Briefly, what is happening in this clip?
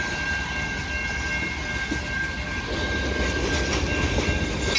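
Freight cars of a slow-moving mixed freight train rolling past a level crossing.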